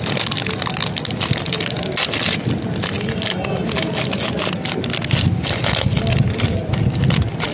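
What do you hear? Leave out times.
Plastic wrapper of a packet of chocolate-coated candy beans crinkling and tearing as it is pulled open by hand.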